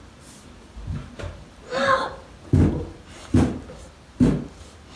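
A long red-handled pole swung and struck repeatedly: a couple of soft knocks, a short grunt, then four dull thumps a little under a second apart.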